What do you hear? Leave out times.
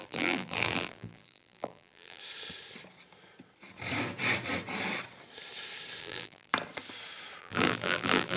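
Thin wooden lattice bars clicking and knocking against each other as they are handled on a workbench.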